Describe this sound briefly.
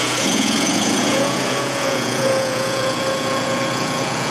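Predator 670 22 hp V-twin engine on a Grasshopper 718 zero-turn mower running as the mower drives away across a field.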